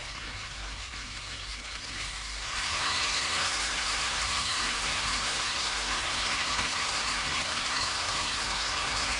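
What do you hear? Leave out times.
Tomato-paste sauté in a hot frying pan sizzling and bubbling as ladlefuls of broth are poured in.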